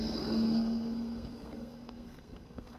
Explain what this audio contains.
Soundscapes > Urban
Tampere tram recording